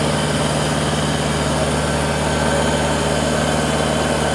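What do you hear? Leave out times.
Kubota compact tractor's diesel engine running at a steady speed.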